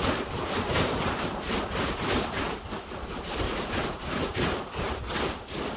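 Wind and surf on a pebble shore, a rushing noise that pulses about four or five times a second.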